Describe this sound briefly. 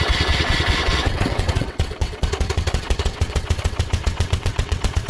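Kohler Courage engine on a repowered Craftsman YS4500 lawn tractor cranked by its starter.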